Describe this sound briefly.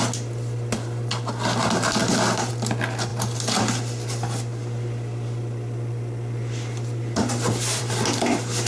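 A cardboard shipping box being opened by hand: scattered bursts of packing tape being cut and torn and cardboard flaps rustling, with foam packing peanuts shifting inside. A steady low hum runs underneath.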